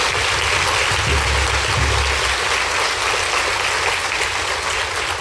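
Audience applauding, a dense steady patter of many hands clapping that slowly dies down toward the end.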